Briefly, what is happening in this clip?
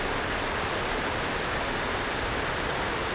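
Steady, even rushing outdoor ambience.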